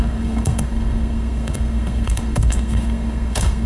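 Typing on a computer keyboard: scattered, irregular keystrokes, with one louder click about three and a half seconds in.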